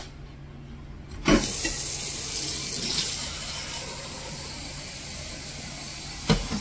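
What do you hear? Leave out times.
Water running from a tap.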